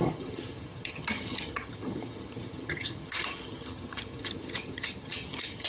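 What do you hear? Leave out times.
Flathead screwdriver tip clicking and scraping inside the brass body of a snow foam cannon as it works the small orifice out.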